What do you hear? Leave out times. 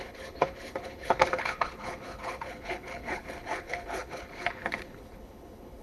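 Bow saw cutting through a fallen birch log in quick, even strokes.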